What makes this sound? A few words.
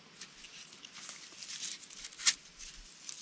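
campfire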